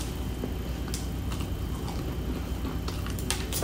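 A few faint light clicks and crackles from food being handled at the table, a scone broken apart by hand, over quiet room tone.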